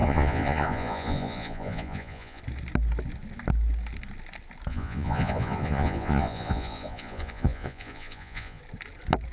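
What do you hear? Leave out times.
Scuba diver breathing through a regulator underwater.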